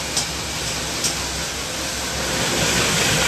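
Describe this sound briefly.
DM 50 drum mix asphalt plant running: a loud, steady mechanical din of the burner, rotating dryer drum and conveyors.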